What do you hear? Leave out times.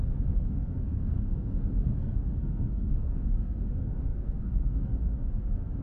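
Steady road noise heard from inside a moving car: low rumble and hiss of tyres on a wet highway, with the engine underneath.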